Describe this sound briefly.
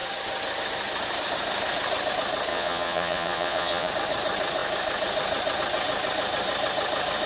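Volvo V50's 2.0-litre four-cylinder turbodiesel idling steadily, heard close up under the bonnet. It is being run just after a fuel filter change to purge air bubbles still in the fuel system.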